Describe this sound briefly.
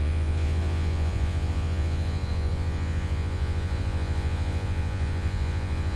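Honda CB500X's 471cc parallel-twin engine idling in neutral, heard through its exhaust, with short throttle blips that rise and fall in pitch.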